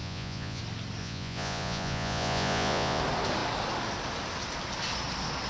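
Steady street traffic noise, swelling as a vehicle passes about two and a half seconds in and then fading.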